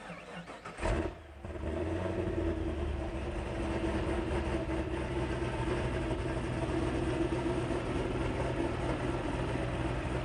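Supercharged LS truck-block V8 of a Pontiac GTO starting: a short crank, the engine catching with a burst about a second in, then idling steadily to circulate its fresh oil.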